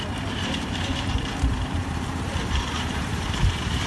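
Engine of a Toyota Coaster minibus idling close by, a steady low hum, with a shopping cart's wheels rattling over the pavement and a single thump about three and a half seconds in.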